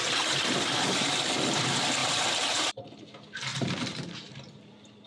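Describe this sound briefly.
Kitchen tap running in a spray into a bowl of water in a stainless steel sink, with hands splashing and rubbing vegetables in the stream.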